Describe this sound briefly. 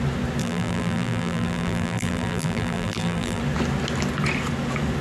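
Cooked crab leg shells cracking and snapping as they are broken open by hand and the meat is picked out, with close-up chewing.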